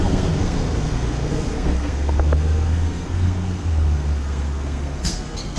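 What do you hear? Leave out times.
Cabin noise of a Nova Bus LFSe battery-electric bus slowing down: the TM4 electric traction motor's whine falls in pitch and fades in the first moment, leaving a low steady hum.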